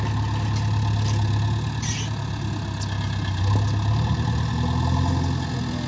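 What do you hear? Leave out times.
JCB 3DX backhoe loader's diesel engine running steadily as the machine drives over rough grass.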